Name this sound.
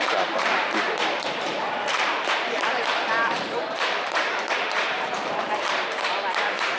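hand clapping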